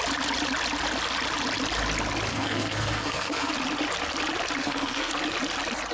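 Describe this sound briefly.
Fountain water falling in a steady stream from a spout and splashing into the pool of a stone basin.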